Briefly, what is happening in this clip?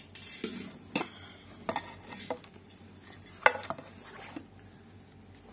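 Scattered clicks and light knocks of an amplifier circuit board and its finned metal heatsink being handled and set against the workbench.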